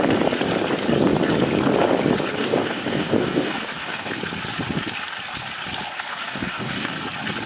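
Water pouring from bamboo pipes into a shallow fish pond, a steady splashing and trickling that turns softer about three and a half seconds in.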